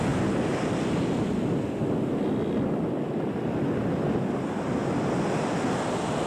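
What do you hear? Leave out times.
Jet engines of a Copa Airlines Boeing 737-800 (CFM56 turbofans) at taxi power, a steady loud rushing roar with a hiss above it that swells now and then.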